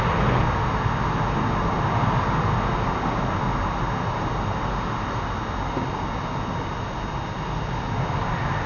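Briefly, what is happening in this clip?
Solid-state pulse charger's coil set giving a slight, steady hum while it pulses 300-plus-volt spikes into lead-acid batteries to desulfate them, heard over a steady hiss of background noise.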